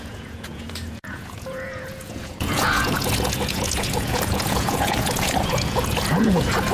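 Hands squishing and slapping a wet masala paste into whole cleaned ducks in a brass pot: a busy run of wet squelches and small clicks that starts about a third of the way in.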